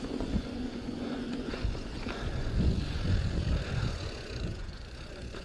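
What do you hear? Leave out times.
Electric mountain bike ridden over a dirt and leaf-covered forest trail: tyres rolling and crunching on the ground, with repeated knocks and rattles of the bike over bumps and a low rumble of wind on the camera.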